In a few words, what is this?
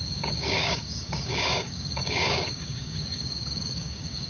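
chainsaw file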